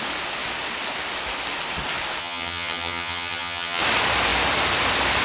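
River water flowing, a steady rush that becomes clearly louder about three and a half seconds in.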